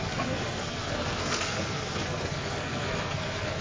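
Boat's inboard engine idling steadily with a low rumble, with a couple of faint knocks over it.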